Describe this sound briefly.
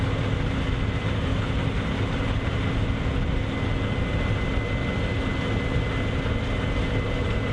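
Case IH Axial-Flow 9010 combine harvester threshing wheat: its diesel engine and threshing machinery run steadily under load, with a low rumble and a steady whine.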